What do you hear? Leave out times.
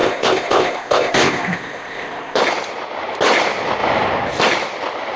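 Gunfire from several shooters at a range.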